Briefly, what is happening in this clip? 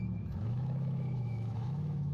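Off-road competition buggy's engine revving hard, its pitch rising and falling several times as the wheels spin and throw mud on a muddy climb.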